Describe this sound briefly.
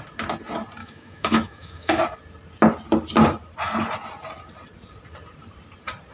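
Handling noise as a small plastic tester box and multimeter test leads are picked up, turned and set down on a wooden table: a run of knocks and clicks.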